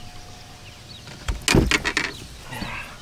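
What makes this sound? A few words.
boat hull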